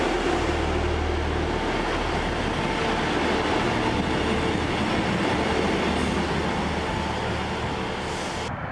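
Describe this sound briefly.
Trains moving through a railway station.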